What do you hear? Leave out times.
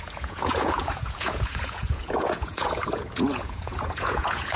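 Boots and hands sloshing and squelching through shallow, soupy mud and water, in irregular splashy bursts.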